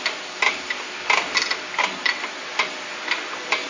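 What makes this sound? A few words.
brake adjuster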